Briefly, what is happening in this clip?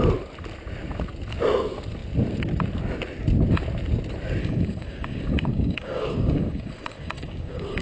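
Mountain bike running down a rocky dirt trail: tyres rumbling over loose stones in uneven surges, with frequent sharp clicks and knocks from the bike.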